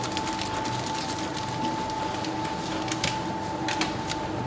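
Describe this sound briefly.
Bakery machinery running: a steady hum with a constant high tone, a regular low pulsing and scattered sharp clicks.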